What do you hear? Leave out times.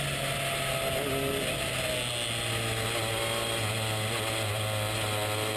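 Race car engine, the 2.0-litre Ford four-cylinder of a March 83S Sports 2000, at full racing effort from the open cockpit.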